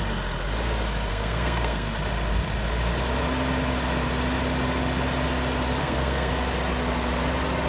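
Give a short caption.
Heavy diesel engines of a dump truck and a CAT excavator running, a steady low drone.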